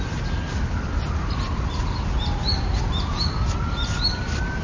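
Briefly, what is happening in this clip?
Small birds chirping over a steady outdoor rumble.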